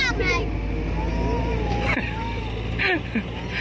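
Young children's high-pitched calls and squeals while playing, short sharply falling cries near the start, about halfway and near the end, over a steady low engine-like drone.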